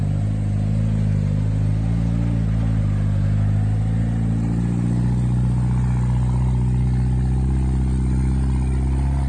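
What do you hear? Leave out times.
Off-road 4x4's engine running hard under load as it climbs a steep slope, loud and fairly steady in pitch with slight wavering as the revs shift.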